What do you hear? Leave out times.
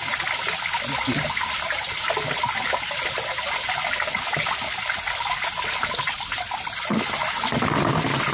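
Steady trickle of running water.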